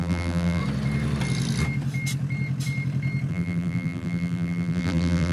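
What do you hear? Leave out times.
Heavy diesel engines of a dump truck and bulldozer running, with engine pitch rising and falling.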